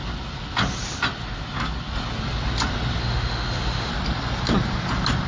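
Heavy recovery truck's diesel engine running steadily, with several short sharp knocks over it.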